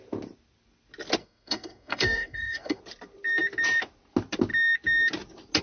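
Mazda 3's dashboard warning chime giving a string of short, high beeps, singly and in pairs, from about two seconds in, among sharp clicks of the ignition key and controls being worked. No engine note: the car is not starting.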